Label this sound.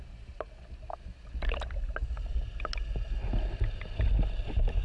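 underwater water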